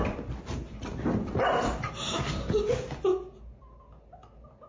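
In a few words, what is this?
dog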